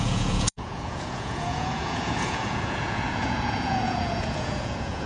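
Toyota Avalon Hybrid rolling slowly across a parking lot, a steady low noise with a faint tone that rises and then falls in pitch.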